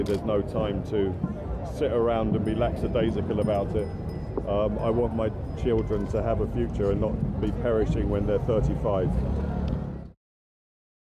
Regent St, Marylebone, London, UK - Extinction Rebellion: Protesters asked Why are you taking part?
Extinction rebels answering the question as to why they were here.
16 April 2019, ~19:00